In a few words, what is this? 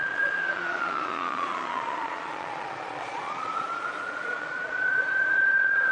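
siren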